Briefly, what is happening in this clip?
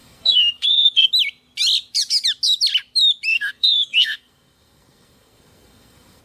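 Oriental magpie-robin.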